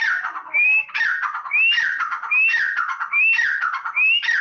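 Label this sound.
francolin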